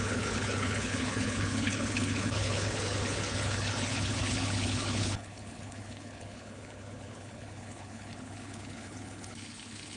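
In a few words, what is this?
frying pan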